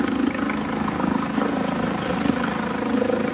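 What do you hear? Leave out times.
Helicopter flying overhead.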